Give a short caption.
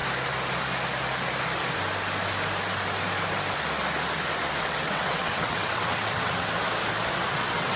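Small mountain stream rushing steadily over rock cascades and slabs.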